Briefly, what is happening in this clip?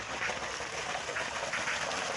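Water from a solar-powered submersible well pump gushing out of the discharge pipe and splashing onto the ground in a steady rush, with a few short high chirps over it.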